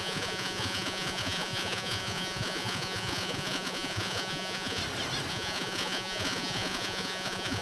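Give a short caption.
A large flock of gulls calling constantly, many squealing cries overlapping into one dense, unbroken high chorus, over a steady wash of water.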